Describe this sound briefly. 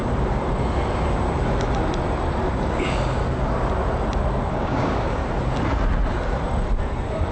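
Steady, loud rumbling ambience of a busy cattle-show hall, with a few brief clicks and knocks.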